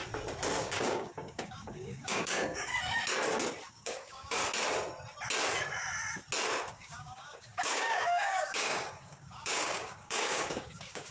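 A hammer taps a hand-held metal tool against a galvanized steel sheet: sharp metallic strikes at irregular intervals, roughly one a second, as the sheet is marked and worked along a line. A rooster crows about two-thirds of the way through.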